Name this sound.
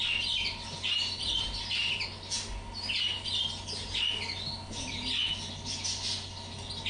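songbird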